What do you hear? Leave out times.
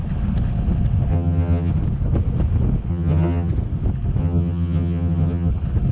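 Wind buffeting the microphone of a camera on a moving bicycle: a steady low rumble, with scattered knocks and rattles from the ride.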